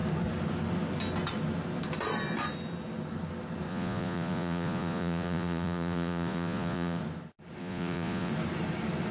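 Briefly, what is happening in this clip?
Metal cookware clinking.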